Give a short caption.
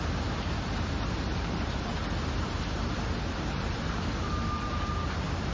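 White 1210 corn sheller and a skid steer running steadily together as a dense, even machine noise.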